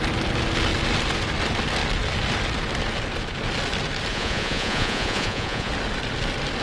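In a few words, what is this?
rain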